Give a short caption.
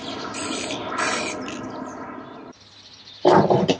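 Aerosol spray-paint can hissing in about eight short bursts as brass-coloured paint is sprayed onto thin metal rails.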